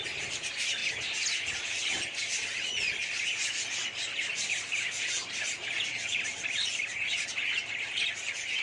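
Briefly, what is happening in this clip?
A colony of budgerigars chirping and chattering, many short calls overlapping in a dense, unbroken chatter with occasional squawks.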